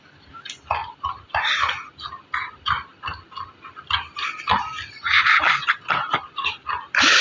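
A golden retriever mouthing and biting a ring toy that has been around its neck, giving irregular wet chewing clicks and snuffles. A louder burst of noise comes near the end.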